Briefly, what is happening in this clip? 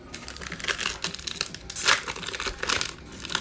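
Foil wrapper of a Prizm football card pack being torn open and crinkled by hand.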